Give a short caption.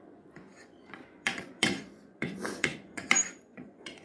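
Metal spoon and fork scraping and clinking against a plate while gathering noodles.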